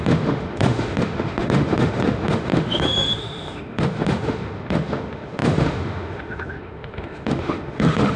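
Fireworks display: aerial shells bursting one after another in quick, irregular succession, a dozen or more sharp bangs, easing off for about two seconds near the end before the bursts start again. A brief high whistle sounds about three seconds in.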